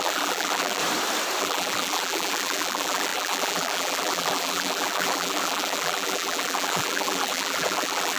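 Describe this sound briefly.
Stream water rushing and splashing over rocks in a steady, even rush.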